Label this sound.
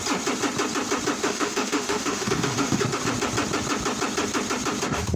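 engine cranking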